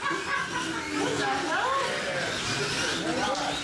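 Indistinct talk from several men in a room, overlapping chatter with a few sharp clicks.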